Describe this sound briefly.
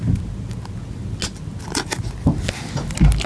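Plastic packaging being torn open on a boxed CD album.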